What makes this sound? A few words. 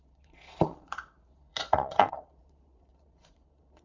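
plastic bag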